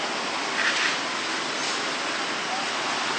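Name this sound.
ambience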